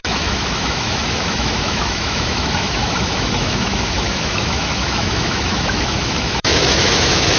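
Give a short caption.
Creek water rippling and running over shallow rocks, a steady rush.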